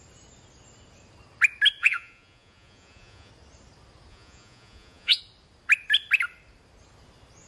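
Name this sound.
bulbul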